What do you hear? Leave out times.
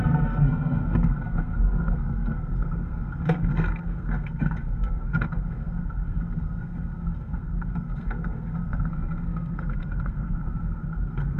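Pro Mod Camaro drag car's engine running steadily at low speed, heard from inside the cockpit.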